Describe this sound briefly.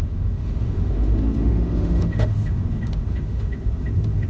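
Car cabin on the move: steady road and engine rumble, with the engine note rising and falling a few times as the car pulls away and slows.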